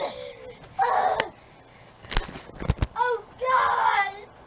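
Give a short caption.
Children's voices in short shouts and calls.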